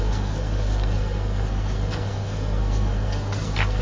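Paper sheets being handled, with a few faint rustles and light clicks over a steady low room hum.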